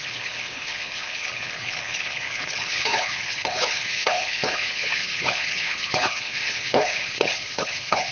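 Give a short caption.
Chicken and ginger sizzling in a metal wok while a metal spatula stirs and scrapes, clinking against the pan with a short ring on many strokes.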